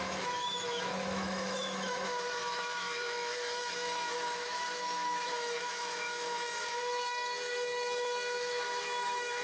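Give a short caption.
Steel wheels of slowly rolling covered hopper cars squealing against the rail on a curve: several high, steady tones that waver slightly in pitch, over the rumble of the passing train.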